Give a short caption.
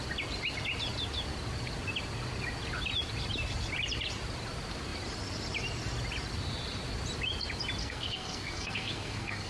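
Outdoor ambience: birds give scattered short chirps over a steady high insect trill, with a low background rumble underneath.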